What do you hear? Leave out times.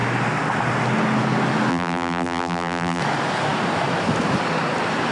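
Steady hiss of heavy highway traffic on a bridge: the tyres and engines of many cars blended into one continuous noise.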